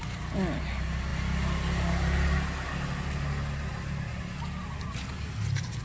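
A motor vehicle going past: a low engine rumble that swells to its loudest about two and a half seconds in, then eases off.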